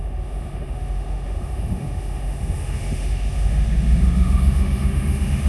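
Diesel locomotives of a ballast train, led by TasRail DQ-class 2011, working under power as they approach. The low engine rumble grows louder from about three and a half seconds in.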